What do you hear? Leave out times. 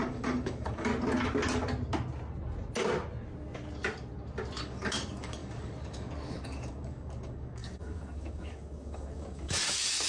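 Knocks and clatter as a small 10-gallon air compressor is unplugged and its fittings handled.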